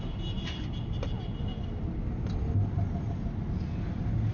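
Street traffic rumbling steadily. A high steady tone sounds for about two seconds near the start, and a dull thump comes just past halfway.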